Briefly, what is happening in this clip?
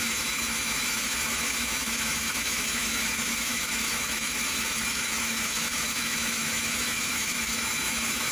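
Stone bead milling machine running steadily: its motor spins the grooved disc while rough stone bead blanks roll and grind against it in the water-fed bowl, an even mechanical whirr with a grinding hiss.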